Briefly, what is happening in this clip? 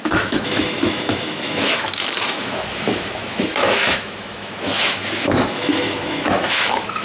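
Irregular knocks, taps and scrapes of hands and tools at work on a bench.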